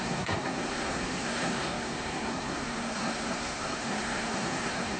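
Steady mechanical running noise with a low hum from the inspection rig's motor turning a bearing inner race, with one sharp click about half a second in as the fixture is handled.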